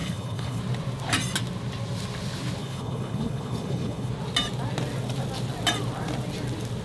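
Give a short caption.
Rice-cake pancakes sizzling in oil on a flat iron griddle, over a steady low hum. About ten sharp clinks come at irregular intervals as a metal spatula and round press tap and scrape the griddle.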